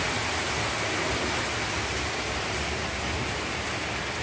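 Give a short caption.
Several toy trains (an American Flyer S gauge train on the trestle and Lionel O gauge trains below) running at once on metal track: a steady, even rumble and whir of wheels and electric motors.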